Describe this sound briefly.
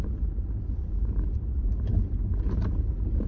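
Steady low rumble of a car driving, with scattered small knocks and rattles.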